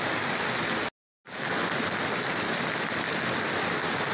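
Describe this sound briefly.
Heavy rain falling steadily, a dense even hiss.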